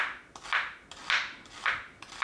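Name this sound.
knife chopping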